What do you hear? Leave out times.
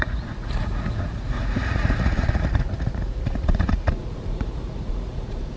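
Wind rumbling on an action camera's microphone.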